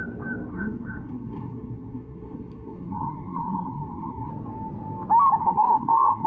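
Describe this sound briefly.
Crossbred zebra dove (perkutut) cooing.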